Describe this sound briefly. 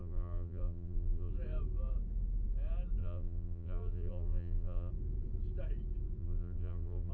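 Indistinct talking over the steady low rumble of a moving vehicle, heard from inside it, as on a tour bus.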